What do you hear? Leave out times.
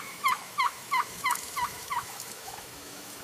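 A flock of wild turkeys calling.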